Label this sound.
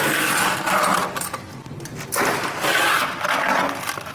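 metal chips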